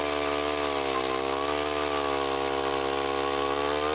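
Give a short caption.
Gas-powered ice auger's small engine running hard, its pitch swooping up and down several times as the spiral bit bores a hole through the lake ice.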